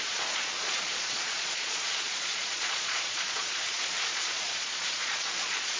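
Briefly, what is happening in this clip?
Steady hiss and patter of falling water: rain, and a thin waterfall pouring off a rock ledge and splashing below.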